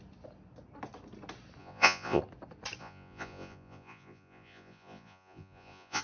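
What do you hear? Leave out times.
Sharp plastic clicks and taps as the third brake light lens and its trim are pressed back into their clips, with handling rustle between.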